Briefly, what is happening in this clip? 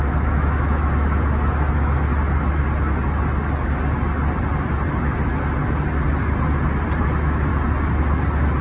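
Steady, loud cabin noise of a jet airliner in flight: the low, even drone of its underwing turbofan engines and rushing airflow, heard from a window seat.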